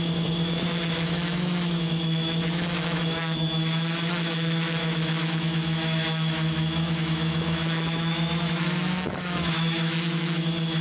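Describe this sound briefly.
XAircraft X650 V4 quadcopter's brushless motors and propellers whining steadily in flight, heard from the GoPro mounted on its camera gimbal.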